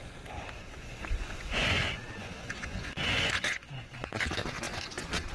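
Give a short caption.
Breaking surf wave rushing and splashing around a camera at water level, with water slapping against the camera housing in several swelling whooshes.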